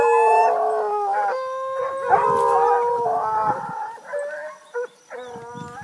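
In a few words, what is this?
dog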